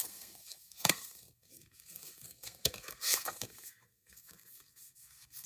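Plastic DVD case handled and turned over in the hands: rustling and crinkling with sharp plastic clicks, the sharpest about half a second in and a cluster of them a couple of seconds later.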